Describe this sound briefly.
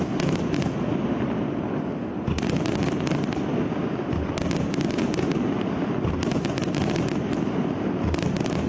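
Aerial fireworks display going off in a dense, continuous barrage of bangs and crackling bursts.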